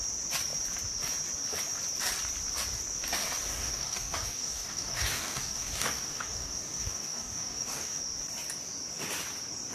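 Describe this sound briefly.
A steady, high-pitched chorus of insects.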